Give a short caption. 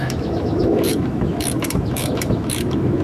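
Flex-head 3/8-inch ratchet with a Torx bit, its pawl clicking in short irregular runs of sharp clicks as it works a Torx screw.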